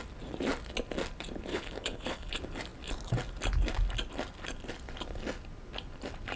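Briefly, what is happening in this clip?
Crisp, crackly crunching and chewing of a deep-fried Vietnamese spring roll (chả giò), picked up close to the mouth.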